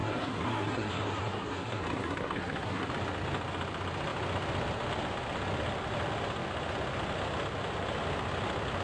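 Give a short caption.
Animal-manure grinding machine running at a steady, even level while dried manure is fed into its hopper.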